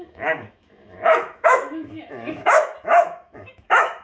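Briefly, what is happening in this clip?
Old English sheepdog barking repeatedly in quick runs of short, loud barks.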